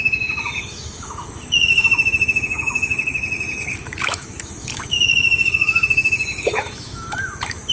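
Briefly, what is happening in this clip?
Birds calling.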